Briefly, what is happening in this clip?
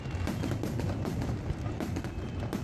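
Aerial fireworks shells bursting in a rapid, irregular barrage.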